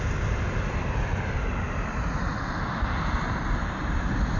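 Steady surf of waves breaking on a sandy beach: an even, continuous rushing with no single wave standing out.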